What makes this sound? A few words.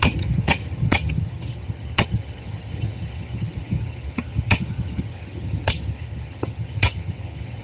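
knife chopping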